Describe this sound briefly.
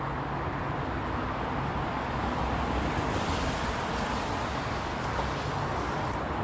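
Steady road traffic noise.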